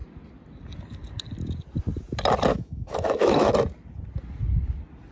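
Two scraping, rubbing sounds near the middle, each about half a second long, among soft knocks of handling.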